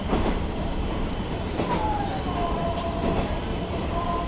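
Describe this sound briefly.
Diesel railcar running over jointed track, heard from the driver's cab, with a steady run of wheel clicks at the rail joints.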